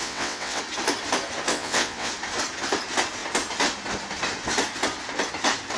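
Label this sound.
freight train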